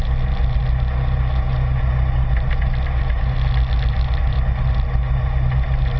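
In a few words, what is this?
aircraft engine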